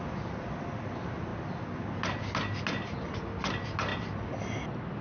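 Light hammer taps driving a new rear crankshaft oil seal into a VW 1600 dual-port engine case, struck through the old seal used as a driver: three quick taps a little over one and a half seconds in, then two more about a second later.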